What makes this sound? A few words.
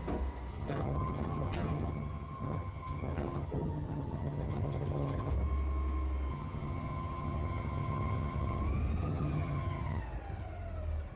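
garbage truck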